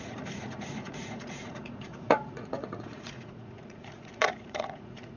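WD-40 squirted from a non-aerosol squeeze bottle into a plastic cup as a hissing spray, followed by a few sharp clicks and taps as wrappers and O-rings are handled over the cup.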